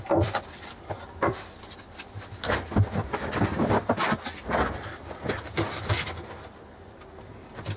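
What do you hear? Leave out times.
Small objects being handled on a tabletop: scattered clicks and light knocks as a metal tin, a plastic lid and tools are picked up and set down.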